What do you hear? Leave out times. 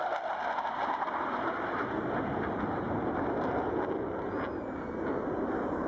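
Loud, steady jet noise from an F/A-18 Hornet fighter's twin engines as it flies past and pulls up into a steep climb.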